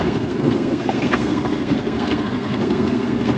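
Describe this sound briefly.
Boat engine idling steadily, with a few light ticks over it.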